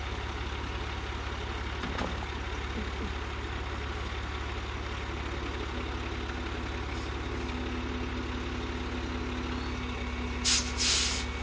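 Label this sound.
truck engine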